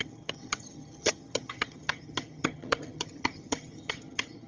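A hand smacking a cat's back and rump in quick pats, about three to four a second, with one sharper smack a little over a second in.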